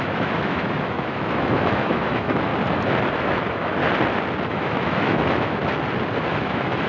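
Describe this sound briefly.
Wind buffeting the microphone of a phone recording from a moving vehicle: a loud, steady rushing noise with the vehicle's running and road noise underneath.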